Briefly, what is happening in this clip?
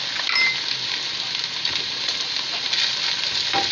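Crumpet pieces and mozzarella sizzling steadily in a hot frying pan as two eggs are cracked and dropped in.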